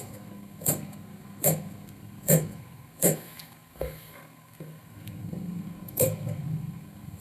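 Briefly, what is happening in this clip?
Large steel tailor's shears snipping notches into the curved seam allowance of a neck facing stitched to buckram: each snip is a sharp click of the blades closing.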